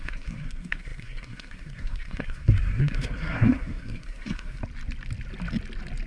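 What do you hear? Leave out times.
Underwater sound heard through a camera's waterproof housing: a low, muffled rumble of moving water with scattered faint clicks and crackles.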